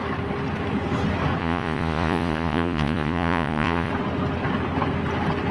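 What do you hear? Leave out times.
Tata Hitachi hydraulic excavator's diesel engine running steadily under load while broken quarry rock crashes and rumbles out of its bucket into a steel dump-truck body, with irregular cracks and thuds of stones hitting the bed.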